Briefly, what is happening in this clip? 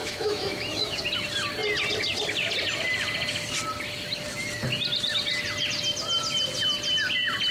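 Many birds singing at once: a dense chorus of chirps and rapid trills, with a faint steady tone underneath.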